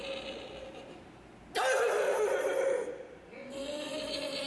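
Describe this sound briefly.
A young woman's exaggerated, voiced deep breathing: long drawn-out breaths held on one steady pitch.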